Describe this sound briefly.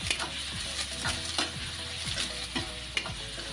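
Chicken pieces sautéing in oil in a metal wok, sizzling steadily, while a spatula stirs them, scraping and clicking against the pan many times.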